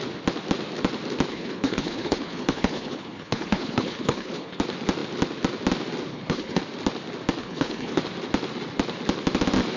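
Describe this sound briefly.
Fireworks going off in rapid succession.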